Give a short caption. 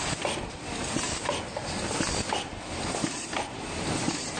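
Automatic paper cup and double-wall sleeve machine running at production speed: a steady mechanical clatter.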